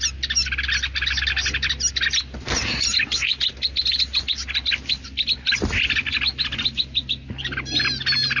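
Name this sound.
bulbul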